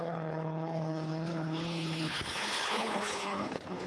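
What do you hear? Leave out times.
Rally car engines revving hard and changing gear as cars accelerate out of corners and pass one after another, the pitch climbing and dropping again and again.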